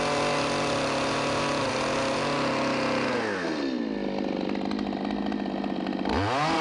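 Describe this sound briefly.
Gas chainsaw running at high revs, cutting lengthwise along a log.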